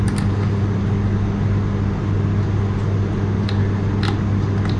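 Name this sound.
computer keyboard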